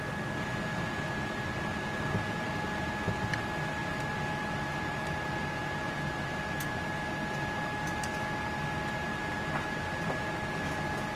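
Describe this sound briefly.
Steady cabin noise of a Boeing 787-8 taxiing.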